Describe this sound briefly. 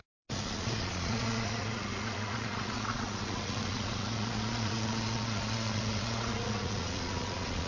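Heavy diesel engine of construction machinery running steadily at a constant speed, an even low drone.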